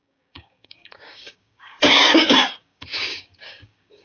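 A person coughing: a loud fit of a few quick coughs about halfway through, then a softer cough just after.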